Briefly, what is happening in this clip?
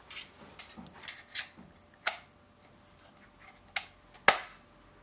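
Scattered sharp metal clicks and taps as the trigger-group pins are fitted into the receiver of a Remington Model 740 Woodsmaster rifle.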